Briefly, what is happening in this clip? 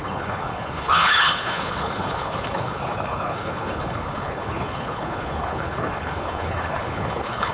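Domestic chickens clucking and calling over steady outdoor ambience.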